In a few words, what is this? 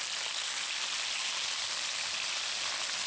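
frying pan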